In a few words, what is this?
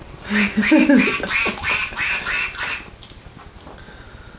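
toy duck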